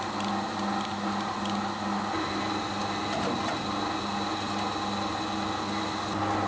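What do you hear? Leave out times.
Production-line machinery running.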